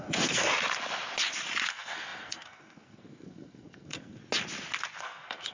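A single shot from a .577 Snider Mk III rifle about half a second in, ringing on briefly. It is followed by a run of sharp clicks as the rifle's breech is worked after firing.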